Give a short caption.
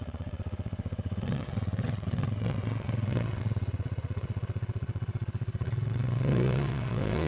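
CFMoto CForce 550 ATV's single-cylinder engine revving over and over as the quad pushes through deep snow, pitch rising and falling with each burst of throttle.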